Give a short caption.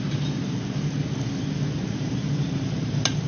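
Curry boiling in a steel kadai over a wood fire, a steady low rumble.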